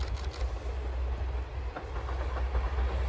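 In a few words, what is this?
steam train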